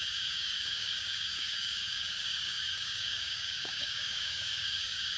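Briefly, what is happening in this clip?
A steady chorus of insects: a continuous high buzz that does not change, over a low steady rumble.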